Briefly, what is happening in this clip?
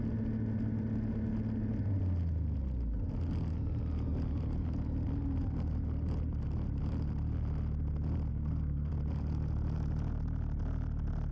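A motor vehicle's engine running steadily at road speed.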